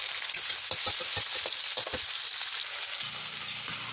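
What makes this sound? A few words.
frying food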